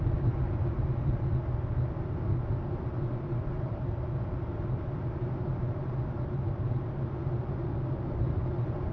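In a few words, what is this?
rumble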